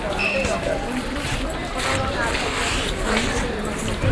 nikkō, tōshō-gu shrine, plateau
inside the shrine area on the first plateau - school classes taking group photographs - visitors talking and taking photographs of the location
international city scapes and topographic field recordings
20 August 2010